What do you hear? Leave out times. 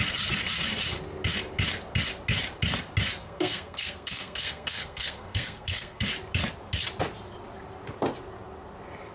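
Rapid back-and-forth scraping with a hand tool on the top of a lead-acid ATV battery.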